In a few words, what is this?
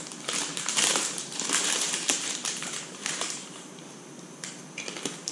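chewing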